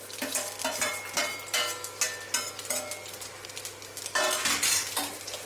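Steel spoon scraping and clinking against a stainless steel pot as cooked rice is stirred, in short irregular strokes that get louder about four seconds in.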